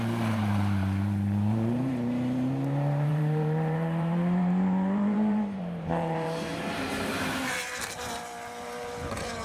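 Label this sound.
rally car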